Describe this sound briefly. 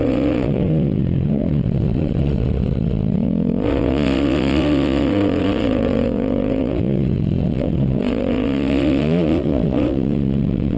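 Dirt bike engine heard close from a helmet camera while riding a motocross track, revving up and dropping back over and over as the rider works the throttle and shifts gears.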